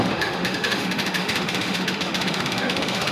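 An engine running steadily, with a constant low hum and a fast, even chatter, and faint voices behind it.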